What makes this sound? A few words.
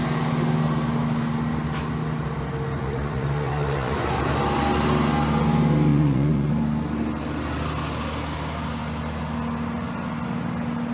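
train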